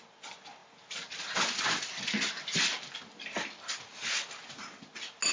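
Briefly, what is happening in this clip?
Entlebucher Mountain Dog puppies scampering and scuffling on a newspaper-covered floor, in irregular bursts of rustling.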